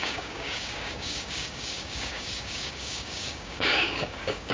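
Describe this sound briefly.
Hand rubbing and stroking the smooth surface of an iPad box held close, a steady scratchy rubbing.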